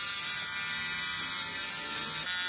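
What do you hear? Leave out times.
Electric hair clippers buzzing steadily while cutting a boy's short hair.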